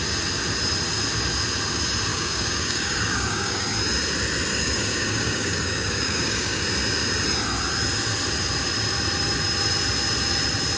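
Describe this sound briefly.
Blackburn Buccaneer S.2's twin Rolls-Royce Spey turbofans running steadily as the jet taxis, a loud jet whine with a high-pitched ringing tone over a broad rush.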